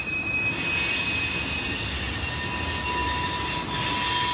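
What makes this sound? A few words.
freight train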